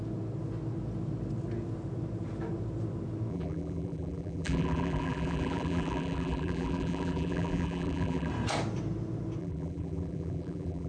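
Flash-fire mannequin test burners igniting about four and a half seconds in with a sudden rush of flame and steady whistling tones, burning for about four seconds and cutting off with a sharp snap. A steady low hum runs underneath.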